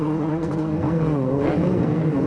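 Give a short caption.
Several motocross bikes' engines revving hard, their pitch rising and falling as they accelerate through a corner and out again.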